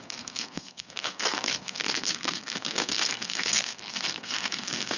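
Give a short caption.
Foil trading-card booster pack being torn open and its wrapper crinkled: a dense run of crackles and rips.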